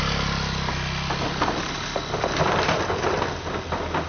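Motor scooter engine running as a scooter pulls away across a wooden plank bridge, its steady drone strongest at first, then giving way to scattered knocks and rattles of the boards under the wheels.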